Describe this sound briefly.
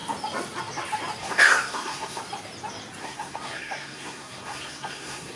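Birds calling in the background: a steady run of short repeated calls.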